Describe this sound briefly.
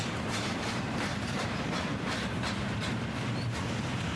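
Union Pacific double-stack intermodal container train rolling past: a steady rumble of steel wheels on rail with repeated clicking over the rail joints.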